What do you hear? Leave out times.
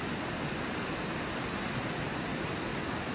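Brooks River's shallow water rushing steadily over the riffles, an even unbroken rush.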